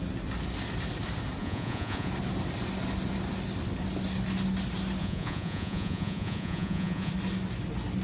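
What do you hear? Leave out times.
Metal wire shopping cart being pushed over a tiled store floor: the wheels rumble steadily while the basket and its load rattle with scattered small clicks.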